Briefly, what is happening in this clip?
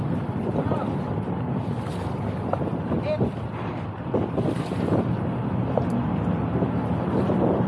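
Wind buffeting the microphone, with water noise, as a small wooden bangka moves across the sea.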